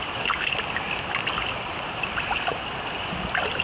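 Shallow stream running over stones, with a few small splashes and drips scattered through it.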